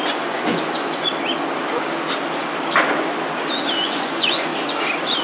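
Eurasian tree sparrows chirping: scattered short, high chirps and slurred notes, in a cluster near the start and another in the second half, over a steady background hiss.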